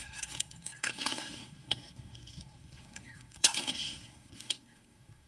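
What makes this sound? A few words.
ladle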